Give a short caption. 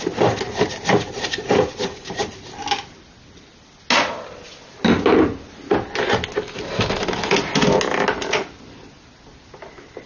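Hand tools and gloved hands taking apart the plastic terminal box of an electric water pump motor.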